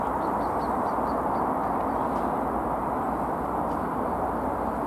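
Distant GWR Hitachi Intercity Express Train approaching: a steady low rumble. A few faint bird chirps come about half a second to one and a half seconds in, and a single short click near the end.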